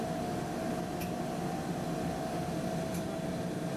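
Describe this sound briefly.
Mazak Variaxis i-600 5-axis machining center running: a steady mechanical hum with a steady whine over it. A few faint ticks come through.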